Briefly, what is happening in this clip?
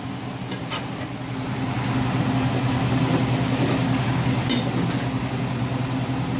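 Sauced salmon and vegetables sizzling in a skillet as a metal slotted spoon stirs them.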